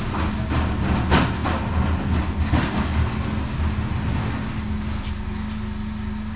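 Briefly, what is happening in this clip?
Forklift engine running with a steady low rumble and hum while the hoisted marine engine is lowered, with a few scattered metallic clicks and knocks from the chains and hoist.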